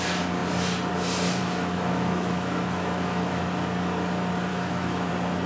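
Steady low electrical or mechanical hum over a faint hiss: the room's background tone, with no speech.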